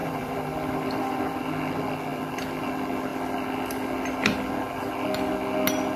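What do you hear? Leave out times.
A steady low hum.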